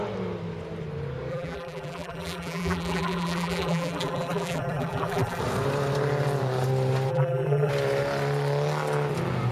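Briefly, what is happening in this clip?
Several race car engines running hard on a gravel track, revving up and dropping back again and again through gear changes and corners.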